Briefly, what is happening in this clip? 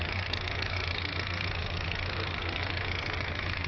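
2003 Ford Focus petrol engine idling steadily with a rapid, even knocking from inside the engine, the knock whose cause the owner is asking mechanics to identify.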